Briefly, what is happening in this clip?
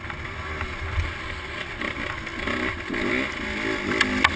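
Suzuki RM85 two-stroke dirt bike engine running under way, its pitch rising and falling over and over with throttle and gear changes.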